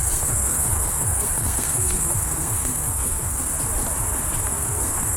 Karow, Buch, Berlin - walking to Karow, crickets, train, Autobahn, soundsystem
night walk from Berlin Buch Moorlinse to Karow, listening to intense cricket sounds, a S-Bahn train, passing the Autobahn bridge, violent traffic noise, then crickets again, later Italian tree crickets with its low-pitched sounds, then 3 youngsters w/ a boom box, hanging out under a bridge in the dark
(Sony PCM D50, Primo EM172)
12 August, ~22:00